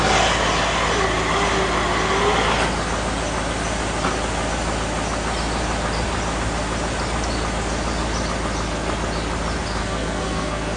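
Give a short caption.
1959 Ford Skyliner's retractable-hardtop mechanism running as the deck lid closes down over the stowed roof.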